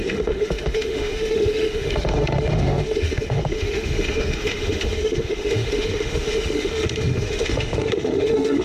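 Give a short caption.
Underwater sound picked up by a submerged camera: a loud, steady, muffled rush of water with a constant low hum.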